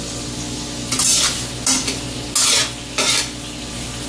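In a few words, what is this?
wok stirring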